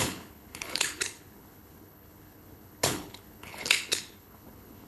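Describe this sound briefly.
Spring-loaded desoldering pump (ZEL OD-25-series solder sucker with a Teflon tip) being fired and re-cocked over and over as solder is sucked from the pads.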